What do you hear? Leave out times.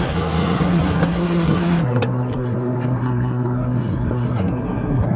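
Boat motor running with a steady hum.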